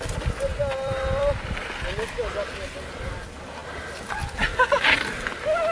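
People on the trail laughing, with a drawn-out vocal call about a second in and more laughter near the end.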